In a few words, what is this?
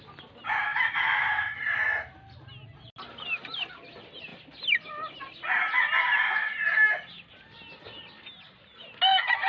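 rooster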